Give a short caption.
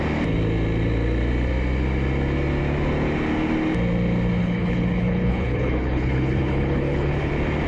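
BMW F800GS parallel-twin engine running steadily while the motorcycle is ridden, with wind rush over it.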